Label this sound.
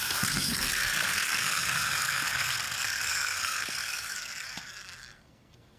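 toy car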